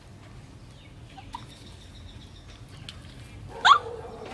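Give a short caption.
Baby macaque giving two loud, shrill, wavering screams while it is being bathed.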